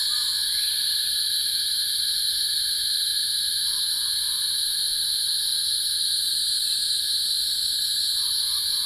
early morning, Birds and Cicada sounds
Yuchi Township, 華龍巷43號, 8 June 2016